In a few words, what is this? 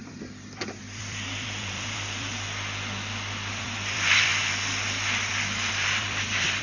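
hot air gun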